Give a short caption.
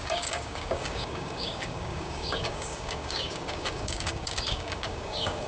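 Ratchet wrench clicking in irregular runs, with small taps of metal tools, as the starter solenoid's mounting bolts are run down.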